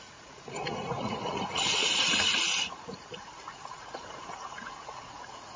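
Scuba diver breathing through a regulator underwater: an inhale about half a second in, then a loud hiss of exhaled bubbles for about a second, followed by faint crackling of rising bubbles.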